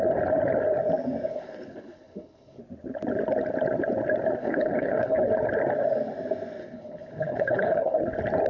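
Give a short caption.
Scuba exhaust bubbles rushing out of a regulator, recorded underwater.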